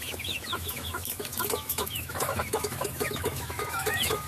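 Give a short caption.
A flock of young hens (pullets) clucking, many short overlapping calls all through.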